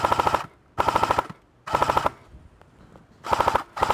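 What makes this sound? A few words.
airsoft gun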